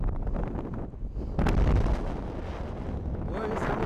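Wind rushing over the jumper's camera microphone as he swings on the jump rope. It swells to its loudest about two seconds in and then eases off.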